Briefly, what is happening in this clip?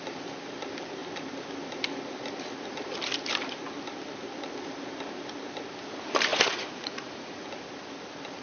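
Small 3D-printed electrostatic motor spinning its plastic propeller on charge from a bottle of charged water held beside it. It gives a faint steady whir with light ticking.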